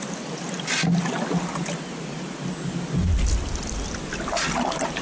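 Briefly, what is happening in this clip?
Canoe paddle strokes in calm water: the paddle dipping and pulling.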